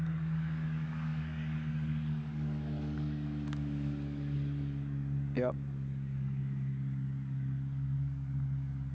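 Steady low drone of an aircraft overhead: a deep hum with several overtones whose pitch sinks slightly over the seconds.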